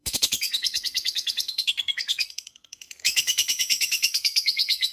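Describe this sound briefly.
Lovebird calling: a quick run of sharp, high chirps.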